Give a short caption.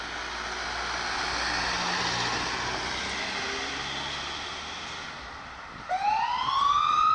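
A Mercedes-Benz ambulance van drives past close by, its engine and tyre noise swelling and fading.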